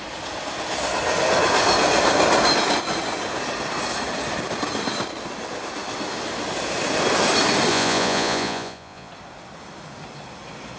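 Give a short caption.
MBTA Orange Line rapid-transit train running past close by, wheels clacking over the rail joints, with a faint high wheel squeal now and then. The noise swells and dips several times as the cars go by.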